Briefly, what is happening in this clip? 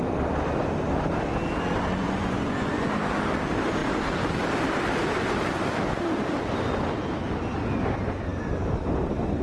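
Arctic Cat 650 V-Twin ATV engine running under way, its pitch rising and falling as the rider speeds up and slows, with a rush of wind noise over the microphone.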